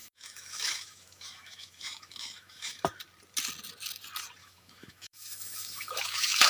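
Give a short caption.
Dry reeds and grass rustling and crackling as they are pushed through in a shallow marsh, with small drips and trickles of water.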